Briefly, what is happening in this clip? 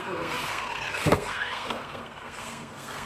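Electric drive motors of a ZHANGL twisting RC stunt car whining, rising and falling in pitch again and again as the car speeds up and slows.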